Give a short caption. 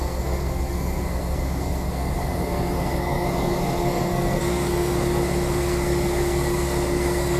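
Sampo 580 combine harvester running: a steady machine drone with a constant whine.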